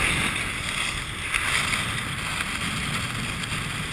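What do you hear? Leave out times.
Skis sliding and carving on packed snow: a steady scraping hiss that swells and fades with each turn, with a low rumble under some of the swells.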